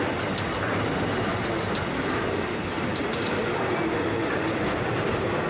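Container wagons of a freight train rolling past, their wheels clattering over the rails, with a few brief high squeaks from the wheels.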